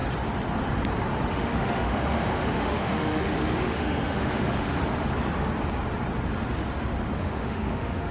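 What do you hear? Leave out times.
Steady outdoor background noise: an even low rumble with a hiss above it, with no distinct events.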